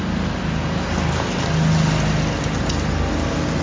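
Steady low engine hum running on through, with a few faint ticks over it.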